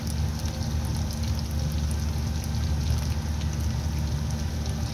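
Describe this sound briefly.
Chicken frying in deep hot oil in a karahi: a steady sizzle with scattered crackles over a steady low hum.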